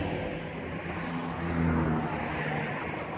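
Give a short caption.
A motor engine running.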